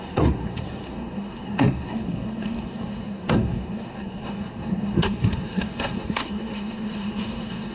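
Branches cracking and snapping as elephants break through bush: four loud sharp cracks about a second and a half apart, then a few lighter snaps, over a steady low hum.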